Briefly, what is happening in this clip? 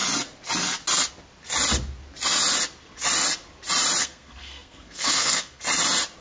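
Spray paint hissing in many short bursts as red paint is sprayed onto the steel helmet.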